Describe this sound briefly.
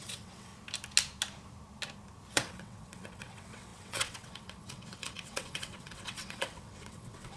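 Small screwdriver turning and tapping on tiny screws in the plastic underside of a Lenovo Z50 laptop: an irregular run of sharp clicks and small knocks over a faint steady hum.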